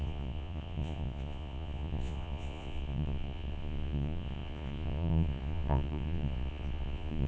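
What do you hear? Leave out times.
Passenger train running on the rails, heard from aboard: a steady low rumble of wheels and carriage.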